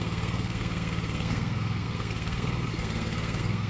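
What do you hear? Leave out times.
Small engine of a Nuoman mini excavator running steadily as the machine travels on its rubber tracks across concrete.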